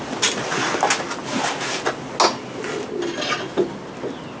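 Metal hand tools being picked up and handled, giving a few scattered clinks and knocks, the loudest about halfway through.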